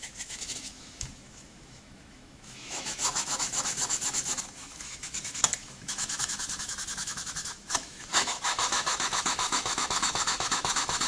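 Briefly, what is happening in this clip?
Green scouring pad scrubbing a wet toy Jeep part with quick back-and-forth strokes, in spells broken by short pauses.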